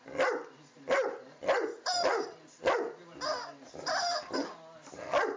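A rubber chicken squeaky toy squawks again and again, about two loud squeaks a second, as a Leonberger chews and squeezes it in its jaws.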